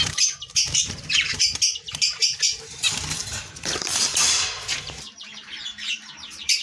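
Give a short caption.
Caged small pet birds, zebra finches and lovebirds, chirping and chattering continuously in high, rapid calls.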